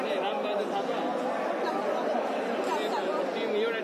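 Several people talking at once, overlapping chatter echoing in a large indoor sports hall.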